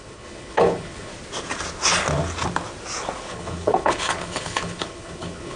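Hands turning and handling the pages of a stiff picture book: a sharp tap about a second in, then soft rubbing and rustling as the page is turned and smoothed flat.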